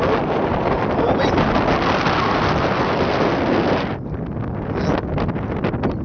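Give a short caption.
Strong, cold wind ahead of an approaching storm buffeting the microphone.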